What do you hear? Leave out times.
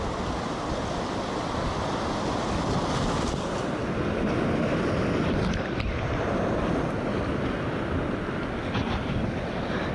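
Whitewater rapids rushing around an inflatable kayak close to the water, a steady loud rush broken by short sharp splashes.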